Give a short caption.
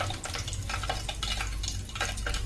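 Hot oil sizzling and crackling in a stainless steel electric kettle as chicken lollipop pieces deep-fry, with many irregular small pops, while a metal slotted spoon stirs in the oil.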